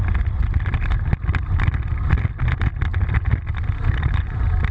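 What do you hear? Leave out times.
Bicycle riding noise picked up by a GoPro mounted low on the bike's frame.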